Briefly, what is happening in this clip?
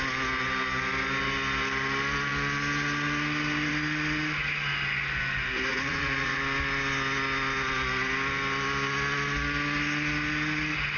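Air-cooled racing ATV engine at high revs, lapping a dirt flat track: its pitch holds steady.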